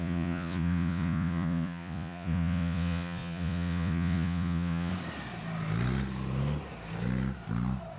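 Off-road vehicle engine revved hard in repeated bursts, its pitch climbing and dropping back about once a second.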